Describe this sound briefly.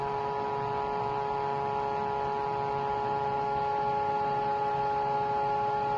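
Steady electric hum with several fixed tones from a vibratory stress relief exciter, an electric vibrator motor clamped to a welded steel part, running at constant speed to shake the part.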